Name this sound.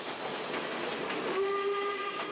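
steam locomotive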